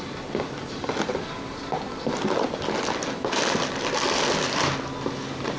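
Plastic packaging crinkling and rustling as it is handled, with scattered light taps. The crinkling is densest from about three and a half to five seconds in.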